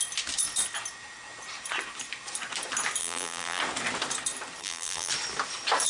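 A corgi and a cairn terrier at play, scuffling on a hard vinyl floor with many short clicks and rattles.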